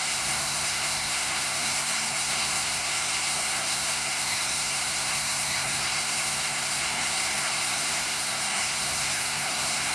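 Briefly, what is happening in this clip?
Homemade vibrating topsoil screener running: a loud, steady machine noise that does not change for the whole stretch.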